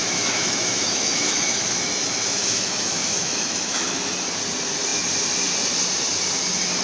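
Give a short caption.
Oxy-fuel cutting torch on a CNC gantry cutter hissing steadily as it cuts through steel plate.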